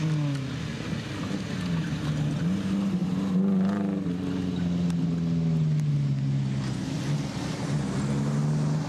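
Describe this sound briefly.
Engines of off-road 4x4 rally vehicles revving hard under load, their pitch climbing and dropping again and again with throttle and gear changes.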